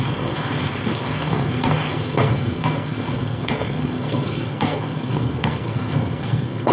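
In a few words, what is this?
spatula stirring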